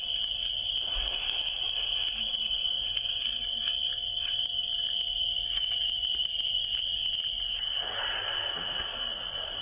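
Add-on sound modules in a Lionel Hobo Hotel model railroad accessory play a loud, steady, high-pitched chirring tone throughout. A fainter lower hum stops about seven and a half seconds in, and a rush of hiss follows.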